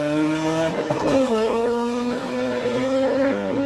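Rally car engine at high revs, climbing in pitch as it accelerates. The pitch dips briefly about one and a half seconds in at a gear change, then rises steadily again.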